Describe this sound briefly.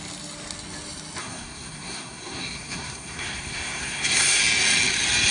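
Low workshop noise with a faint steady hum.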